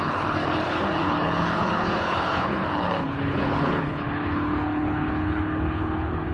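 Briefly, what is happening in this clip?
Two drag-racing cars, a Cadillac and a Mustang, accelerating hard away down the strip, engines revving up under full throttle.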